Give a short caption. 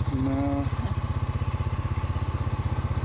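A motor vehicle's engine idling close by, a steady, even low throb that does not change.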